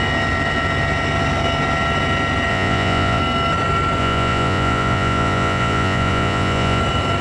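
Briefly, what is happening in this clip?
Cabin noise of a CH-53E Super Stallion heavy-lift helicopter in flight: a steady loud rush with several constant high-pitched whines.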